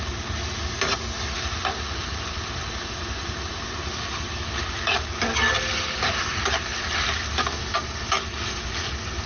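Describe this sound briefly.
Minced meat sizzling in a stainless steel wok while a spatula stirs and turns it, scraping and clacking against the pan. The clacks come in clusters.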